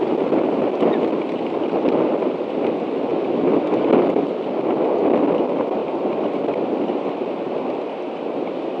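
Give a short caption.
Steady rain falling, a continuous even hiss with small swells in level.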